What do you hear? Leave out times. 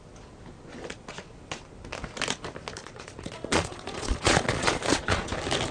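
Cats gnawing and chewing silver vine (matatabi) sticks.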